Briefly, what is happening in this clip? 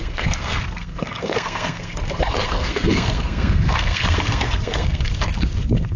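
Hooked fish thrashing at the surface of shallow water beside a kayak, making irregular, choppy splashes, with a low wind rumble on the microphone.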